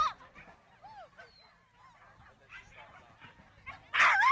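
Dog barking: a few sharp barks at the start, fainter scattered barks, then a loud burst of barks a little over three and a half seconds in.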